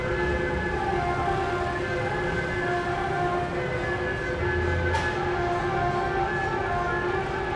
Cianjhen, Kaohsiung - in front of Temple square
17 March, 16:46